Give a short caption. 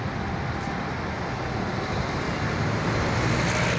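Road traffic: car engines running and tyre noise.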